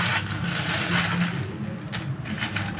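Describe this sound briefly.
Thin polythene sheet rustling and crinkling as hands roll and wrap a soft biscuit-dough swiss roll inside it.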